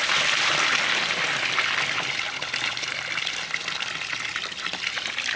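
Water pouring out of an acoustic guitar's body and splashing into lake water: a steady gush that starts abruptly and slowly tapers off as the stream thins.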